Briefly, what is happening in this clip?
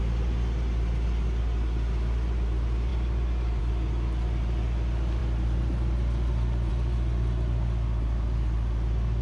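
Heavily loaded log truck's engine running steadily under load on a climb, a low, even drone that holds the same pitch and level throughout.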